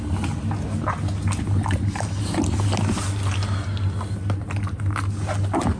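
English bulldog crunching and chewing pieces of apple, with irregular crunches and smacks over a steady low hum.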